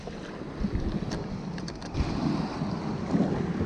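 Wind rumbling on the microphone over small waves washing onto a sandy beach, with a couple of short clicks in the middle and the noise growing a little louder after about two seconds.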